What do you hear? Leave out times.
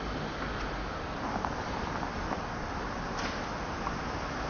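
Street traffic: cars driving past at low speed, with one vehicle passing close and loud.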